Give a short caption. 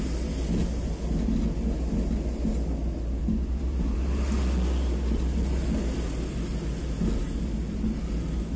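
Steady low rumble of a moving vehicle's engine and road noise while driving down a street, with a few brief louder swells as traffic passes.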